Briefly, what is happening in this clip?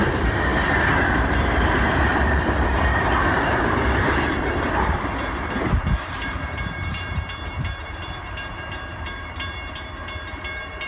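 Freight train passing a grade crossing while the crossing bell rings.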